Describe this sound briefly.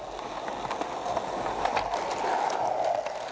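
Skateboard wheels rolling over rough concrete and asphalt, with frequent clacks and knocks of the board as riders pop and land tricks.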